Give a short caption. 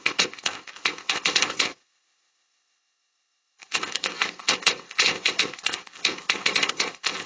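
Typewriter keys clacking in quick runs.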